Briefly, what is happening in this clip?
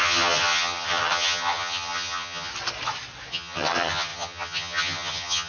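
Water splashing and sloshing in a shallow pool as people wade and move through it.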